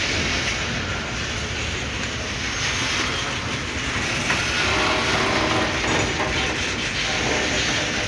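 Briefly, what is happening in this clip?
Bauxite ore gondola wagons of an MRS freight train rolling past on broad-gauge track: a steady noise of steel wheels on the rails.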